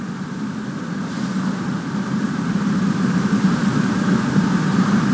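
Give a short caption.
Steady machine hum from an automatic welding line for refrigeration compressor shells.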